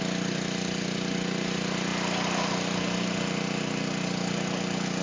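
A motor running steadily at one even pitch, a constant low drone.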